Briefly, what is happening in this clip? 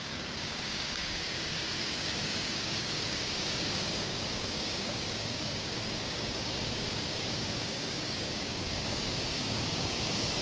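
Hurricane wind and rain in the trees.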